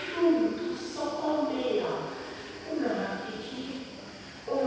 Venedig, Italien - Venice Biennale - Israelian Pavillion
At the Venice Biennale 2022 inside the Israelian Pavillion - the sound of the sound installation "The Queendome" by Ilit Azoulay. The artist casts off the restrictions of national and male representations and opens pathways into an interconnected Middle East. The Queendom, reigned by art, seems to have risen out of a total system crash. It is a rhizomatic realm, where stories coalesce.
international ambiences
soundscapes and art enviroments
Veneto, Italia, July 2022